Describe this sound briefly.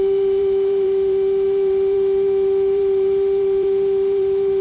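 A single steady pure tone held as a drone in an electro-acoustic improvisation.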